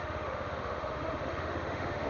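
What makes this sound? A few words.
motorcycle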